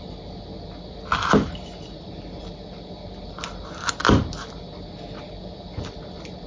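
Garlic cloves being peeled and trimmed with a kitchen knife on a wooden cutting board: a few quiet crackles and taps, the loudest a sharp tap of the knife against the board about four seconds in.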